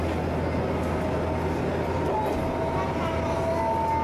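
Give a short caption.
Kanto Railway Joso Line diesel railcar running, heard from inside the car: a steady low engine drone with wheel and rail noise.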